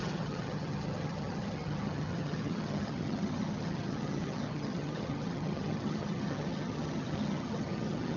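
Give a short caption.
Kubota MX4700 tractor's diesel engine running steadily under load, driving a six-foot Woods rotary cutter through tall grass.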